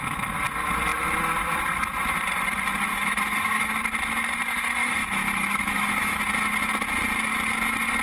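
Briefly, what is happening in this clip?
Open-wheel race car's engine running while the car is stationary, a steady idle heard from the onboard camera, with the pitch drifting up and down slightly a few times.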